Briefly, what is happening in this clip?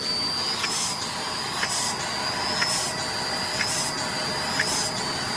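Automatic capsule filling machine running.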